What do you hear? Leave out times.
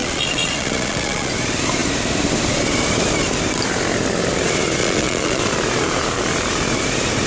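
Motorcycle pulling out and riding through traffic, its engine running under steady wind and road noise, heard from a camera mounted on the bike.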